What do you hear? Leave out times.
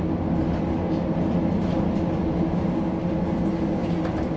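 Tram running along its track, heard from inside the passenger car: a steady rumble of wheels on rail with a steady hum, and a few faint clicks.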